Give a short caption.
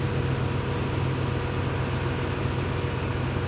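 Truck engine running steadily, powering the crane that lowers the transmission shafts into the case; its pitch steps up and down a few times.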